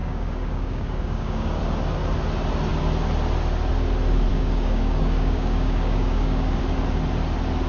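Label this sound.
car engine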